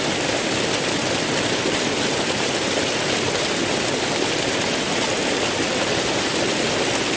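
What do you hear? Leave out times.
Waterfall pouring into a rock pool: a steady, unchanging rush of falling water.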